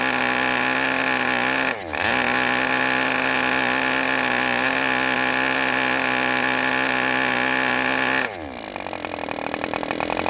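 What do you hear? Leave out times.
Model airplane glow engine with propeller running at high speed on a counterfeit OS #8 glow plug.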